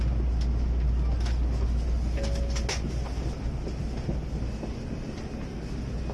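Steady low rumble inside a Shinkansen passenger car, with a single sharp click about three seconds in.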